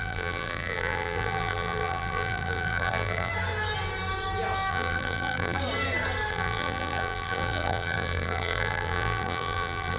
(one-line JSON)
{"title": "迪化街一段307巷, Taipei City - temple festivals", "date": "2017-06-05 18:46:00", "description": "Traditional temple festivals, “Din Tao”ßLeader of the parade", "latitude": "25.06", "longitude": "121.51", "altitude": "10", "timezone": "Asia/Taipei"}